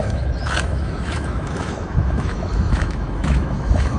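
Footsteps of a person walking on an outdoor walkway, a few soft steps over low steady background noise.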